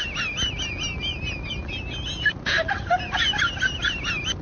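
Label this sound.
chirping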